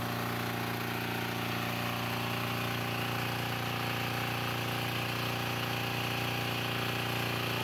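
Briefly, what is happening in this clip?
Small single-cylinder engine running at a steady speed on a torque-and-power test rig, fuelled with oil made from pyrolysed plastic. The pitch and loudness hold even throughout.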